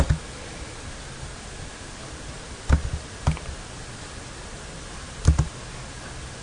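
Computer mouse clicking: about four separate, short clicks, a second or more apart.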